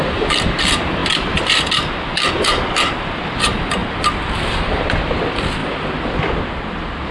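A quick run of short scrapes and clicks from a bricklayer's hand tools working stone and mortar. The strokes are packed close together for the first few seconds, then come more sparsely, over a steady low rumble.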